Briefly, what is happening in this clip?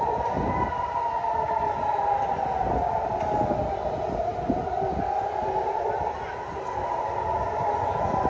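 Several air-raid sirens wailing at once, each rising and falling slowly and out of step with the others, warning of an incoming missile attack. The sound changes abruptly a few times as one recording gives way to another.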